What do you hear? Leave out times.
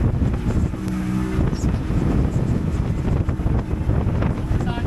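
Motorboat engine running under way, a steady hum that shifts slightly in pitch now and then, over a constant rush of wind on the microphone.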